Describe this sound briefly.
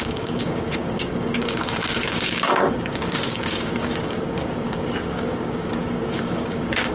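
Foil trading-card pack wrappers crinkling and being cut and torn open with scissors, in scattered bursts of crinkling and snipping, over a faint steady hum.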